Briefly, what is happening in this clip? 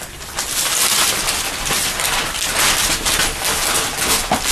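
Newspaper pages rustling and crinkling in irregular bursts as a corgi puppy tugs and chews at them and the sheets are handled.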